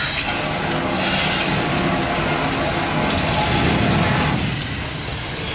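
Hose jet spraying water over a chemical road tanker's outlet valves, with rinse water pouring from the valves and splashing onto the wet ground. A steady rush of water that grows louder about half a second in and again around three and a half seconds in.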